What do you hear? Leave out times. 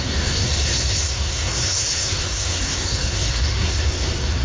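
Loaded coal hopper cars of a CSX freight train rolling past: a steady low rumble of steel wheels on rail.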